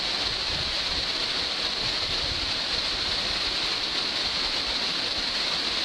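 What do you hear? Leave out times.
Steady rushing of a waterfall, a constant hiss-like water noise with no change in level.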